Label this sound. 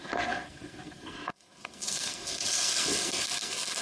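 paper rustling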